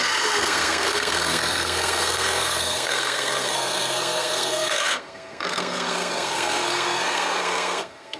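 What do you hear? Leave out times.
Wood lathe running while a gouge cuts the inside of a turned wooden mortar, a rasping hiss of wood being cut over the lathe's hum.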